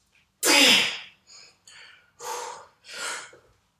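A man's loud strained grunt about half a second in, under a heavy barbell back squat, followed by several sharp, hissing, forceful breaths as he fights the weight.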